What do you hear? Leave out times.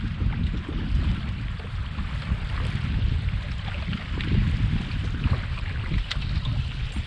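Wind buffeting the microphone on an open fishing boat, an uneven low rumble, with a few faint clicks.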